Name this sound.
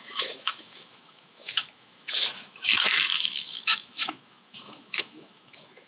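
movement noise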